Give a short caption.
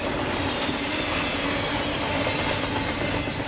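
Freight train of double-stack container cars rolling past, with the steady rumble and clatter of steel wheels on the rails and faint thin squeals now and then.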